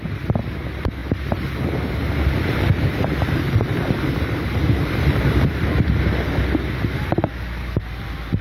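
Hurricane-force wind and rain heard from a moving car, a loud steady rush with heavy wind buffeting on the microphone and scattered sharp taps.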